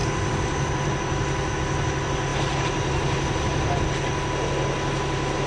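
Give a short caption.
Heavy engine running steadily at idle, a constant drone with a steady hum that neither rises nor falls.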